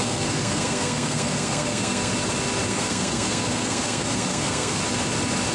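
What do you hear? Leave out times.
BK37-8ZG screw air compressor running: a loud, even rush of machine noise with several faint steady tones in it.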